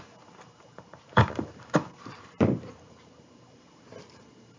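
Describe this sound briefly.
Hands working burlap ruffles and deco mesh on a wreath: rustling and crinkling of the stiff fabric.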